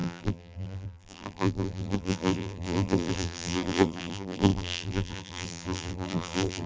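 New pleated paper pollen filter being flexed and pushed by hand into its plastic housing: scratchy rustling and scraping with many small clicks, sparser at first and busier from about one and a half seconds in.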